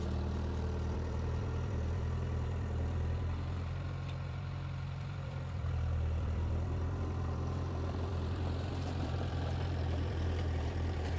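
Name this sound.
diesel engine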